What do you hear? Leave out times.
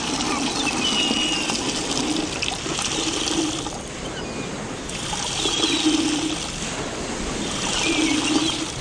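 A steady stream of liquid trickling and pouring.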